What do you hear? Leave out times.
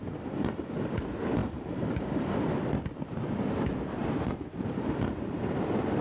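Fireworks display.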